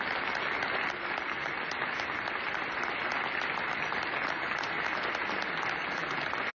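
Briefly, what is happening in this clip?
Large audience applauding.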